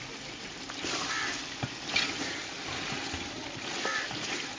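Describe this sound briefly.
Chicken frying in oil with masala in a large aluminium pot, a steady sizzle.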